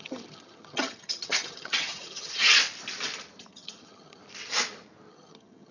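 Footsteps crunching and scuffing on a gritty, debris-strewn concrete floor: a few uneven steps, the loudest about two seconds in.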